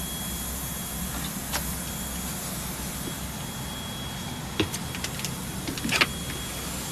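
Isuzu Gala bus diesel engine idling steadily, heard from the driver's cab, with a faint steady high whine over the low rumble. A few sharp clicks and knocks come about two-thirds of the way through.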